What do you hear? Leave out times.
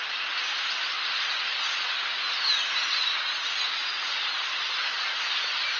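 A large flock of blackbirds calling together in the trees: a dense, steady din of many overlapping calls, with a few single calls standing out now and then.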